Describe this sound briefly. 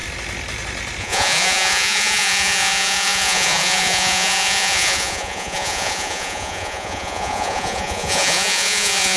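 A brush chipper runs steadily with a strong low hum and a held tone.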